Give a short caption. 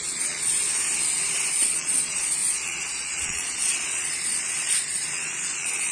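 Aerosol spray can of black paint hissing steadily as it sprays a motorcycle tank side cover.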